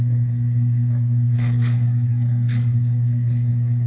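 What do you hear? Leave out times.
Steady low mechanical hum, like a fan or motor running, even in level throughout.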